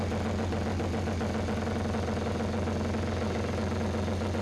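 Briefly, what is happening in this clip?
1968 Paton GP 500 racing motorcycle's four-stroke twin-cylinder engine idling loudly and steadily through its open megaphone exhausts while warming up.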